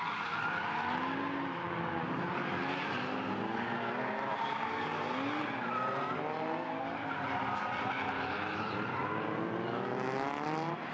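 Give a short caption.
Drift cars on a circuit: engines revving up and down over and over as they slide through corners, with tyres squealing.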